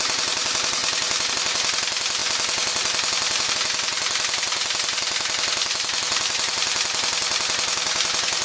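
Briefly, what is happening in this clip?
G&G Armaments AK-47 airsoft rifle firing on full auto: a fast, even stream of shots in two long strings.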